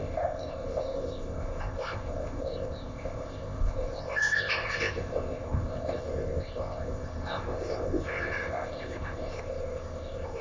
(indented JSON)
{
  "title": "Avenue J Kennedy Boulogne Sur Mer",
  "date": "2010-07-11 16:00:00",
  "description": "sunny Sunday afternoon\nPeople in the gardens.\nChildren are playing",
  "latitude": "50.71",
  "longitude": "1.61",
  "altitude": "19",
  "timezone": "Europe/Berlin"
}